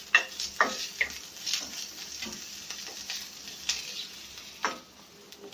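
A wooden spatula scraping and tapping against a metal karahi as boiled cabbage leaves are stirred and scooped out of hot ghee. A series of sharp scrapes comes over a soft sizzle, and the sizzle fades near the end.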